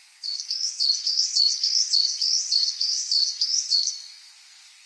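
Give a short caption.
Coal tit singing.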